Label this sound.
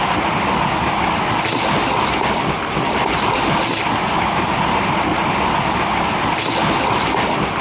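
river water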